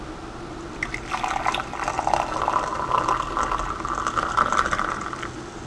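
Hot coffee poured from a French press into a ceramic mug: a steady splashing stream that starts about half a second in and stops shortly before the end.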